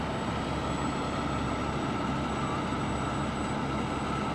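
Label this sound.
semi truck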